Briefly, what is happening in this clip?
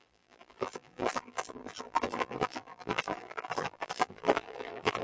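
Metal bar clamps and F-clamps being set around a glued plywood disc: sliding jaws clack and scrape into place and screw handles are tightened.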